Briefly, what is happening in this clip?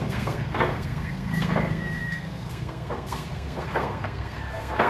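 Billiard balls clacking and cues striking at several pool tables.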